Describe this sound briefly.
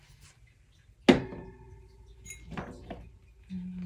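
Paint containers being handled on a work surface.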